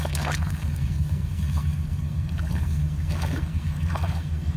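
Hands sloshing and splashing through shallow muddy water while groping for fish, with a few short splashes, about half a second in and again around three and a half seconds in. A steady low hum runs underneath.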